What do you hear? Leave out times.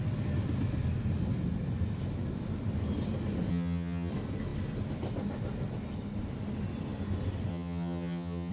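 Norfolk Southern freight train's air horn sounding three blasts, the last the longest, as it approaches a grade crossing.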